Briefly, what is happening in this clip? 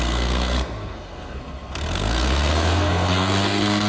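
Diesel tractor engines revving hard under load, their pitch surging up and down, as two tractors pull against each other in a tug-of-war.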